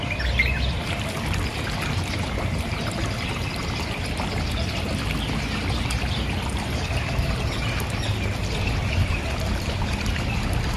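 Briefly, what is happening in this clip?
Water running and trickling steadily in a shallow garden channel and fountain.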